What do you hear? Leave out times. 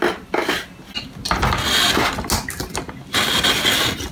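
Plastic toy ice crusher grinding ice: a few sharp clicks and knocks as the lid is handled.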